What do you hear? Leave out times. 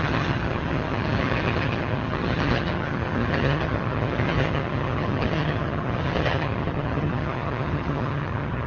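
Norfolk Southern double-stack intermodal train rolling past, its freight-car wheels clicking over the rail joints with a low rumble underneath.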